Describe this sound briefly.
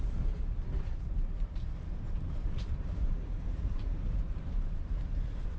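Sprinter motorhome driving, a steady low rumble of engine and tyres on the road.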